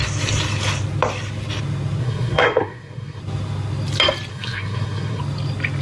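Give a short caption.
Kitchen prep sounds around mixing bowls. A brief pour into a stainless steel bowl comes first.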